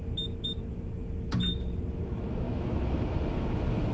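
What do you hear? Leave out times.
Microwave oven being set and started: a few clicks and short keypad beeps.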